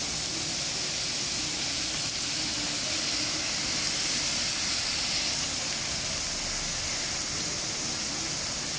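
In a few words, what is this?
rain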